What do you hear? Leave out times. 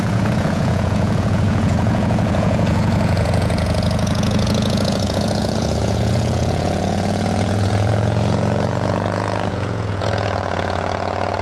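Motorcycle engines passing through a hairpin bend one after another, the pitch rising and falling as they rev.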